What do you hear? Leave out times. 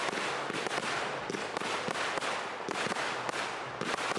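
Fireworks cakes (multi-shot batteries) firing a rapid, continuous barrage of bangs and crackling bursts.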